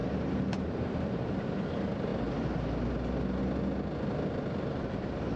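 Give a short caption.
Mercedes-Benz Atego truck driving along the highway: steady diesel engine and road noise.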